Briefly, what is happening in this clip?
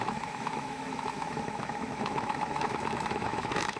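Dodge Ram 2500's Cummins turbo-diesel engine running and rising and falling with the throttle as the truck drives through a creek, its tyres churning and splashing water, with scattered knocks and clatter from rocks and gravel. A steady high whine sits over it throughout.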